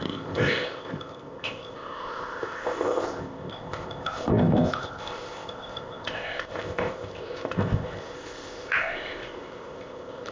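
Tableware sounds during a meal: scattered clinks and taps of a cup, a drink pitcher and a fork against a table and a foam takeout container. A sharp knock about four seconds in is the loudest of them.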